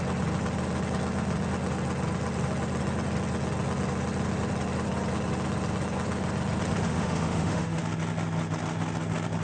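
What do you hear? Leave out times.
Supercharged engine of a sidewinder rear-engined dragster idling steadily and loud.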